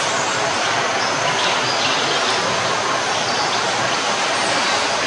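Steady outdoor forest ambience: an even hiss at a constant level, with a few faint, short, high chirps now and then.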